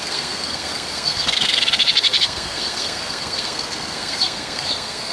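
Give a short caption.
An adult blue tit sounding its alarm at a person near the nest.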